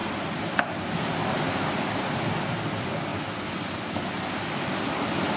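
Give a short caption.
A steady rushing noise runs underneath.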